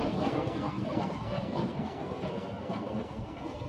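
Shoreline harbour ambience played back at five times speed: an even rushing noise of wind and water over an uneven low rumble.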